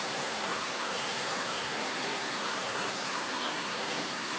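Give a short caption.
Outdoor ambience: a steady hiss of background noise with faint, scattered short chirps, likely small birds, and no clear voices.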